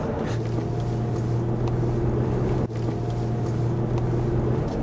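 Engine and road noise of a moving car heard from inside the cabin: a steady low drone, with a momentary dropout a little under three seconds in.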